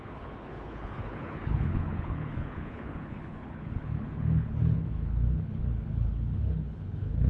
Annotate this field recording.
Sounds from a 2nd floor balcony of one of the city's main streets, Analipseos.